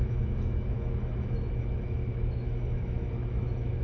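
Yaskawa MH50-20 industrial robot arm moving through a run test: a steady low hum with a faint high steady tone and no knocks or clunks.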